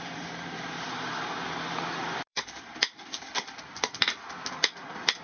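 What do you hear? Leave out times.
Two smiths striking a red-hot steel blade, cut from a motorcycle brake rotor, in turn with sledgehammers on a post anvil.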